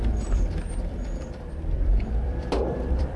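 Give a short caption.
Autocar/Heil Half/Pack garbage truck running through a packing cycle: a loud, steady low rumble of the engine and packer hydraulics.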